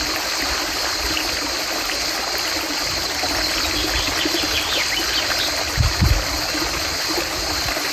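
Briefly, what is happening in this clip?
Steady trickle of a shallow creek running over rocks.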